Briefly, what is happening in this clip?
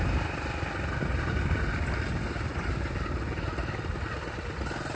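Motorcycle engine running continuously while riding.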